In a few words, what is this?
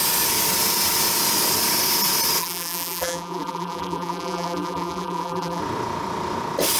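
vacuum gripper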